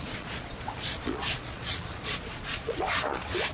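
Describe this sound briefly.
Hand scrubbing an elephant's trunk and tusk with a coarse scrubber.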